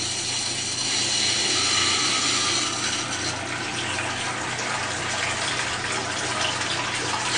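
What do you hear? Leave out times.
Single-lever basin faucet turned on, its water stream splashing into the washbasin and draining away.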